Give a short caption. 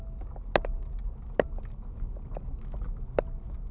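Car driving slowly over a rough gravel and dirt road, heard from inside the cabin: a steady low rumble with frequent, irregular clicks, knocks and rattles as the car jolts over the uneven surface.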